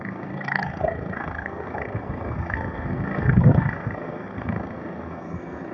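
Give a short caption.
Helicopter lifting and turning over a rooftop helipad: a steady distant rotor and engine noise.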